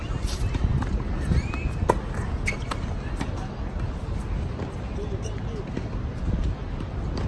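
Wind rumbling on the microphone, with scattered sharp knocks of a tennis ball bouncing on a hard court and being struck by rackets.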